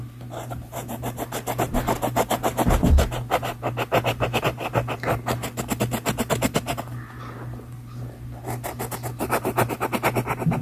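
Rapid back-and-forth scribbling on paper, colouring in a drawing, in two spells with a short pause between them. A single thump about three seconds in is the loudest moment.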